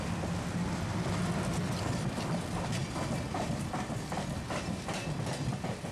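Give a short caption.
Passenger train rolling past close by: a steady low rumble of the coaches, with the wheels clicking over the rail joints.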